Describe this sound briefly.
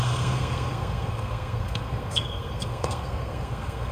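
Tennis ball being struck by rackets and bouncing on a hard court during a rally, in a series of sharp hits.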